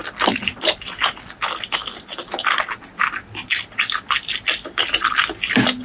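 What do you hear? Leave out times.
Close-miked chewing and wet mouth smacks of a person eating soft steamed dumplings: a dense, irregular run of short smacks and clicks.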